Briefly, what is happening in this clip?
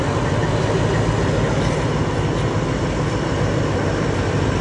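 Freight train pulled by two TCDD DE 24000 diesel-electric locomotives, the engines' steady low drone carrying on as the loaded wagons roll past close by.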